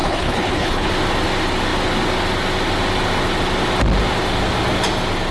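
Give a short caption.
Turbocharged Honda Civic four-cylinder idling steadily just after a remote start.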